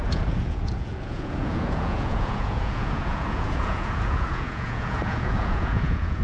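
Steady rush of vehicle traffic on the highway bridge, swelling to a peak about halfway through as traffic passes, under a heavy low rumble of wind buffeting the microphone.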